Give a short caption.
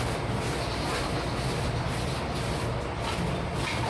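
Light handling sounds of a PVC pipe being wrapped with packing tape and turned in the hands: soft rustles and several short clicks and taps over a steady hiss.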